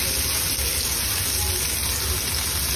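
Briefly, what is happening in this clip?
Marinated prawns on skewers frying in shallow oil on a flat tawa, a steady sizzling hiss.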